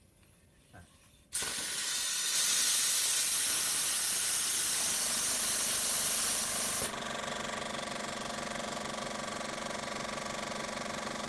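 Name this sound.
air compressor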